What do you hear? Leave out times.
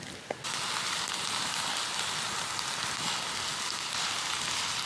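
Campfire cooking.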